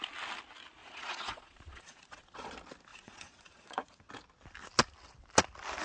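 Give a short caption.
Cleaver chopping and trimming cabbage heads.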